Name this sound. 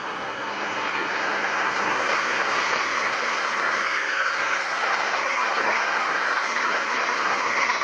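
train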